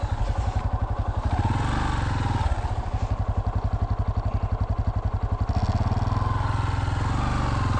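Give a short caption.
Yamaha Serow trail bike's single-cylinder four-stroke engine running as the bike is ridden over an unpaved road.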